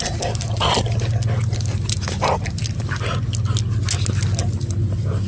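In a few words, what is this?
dog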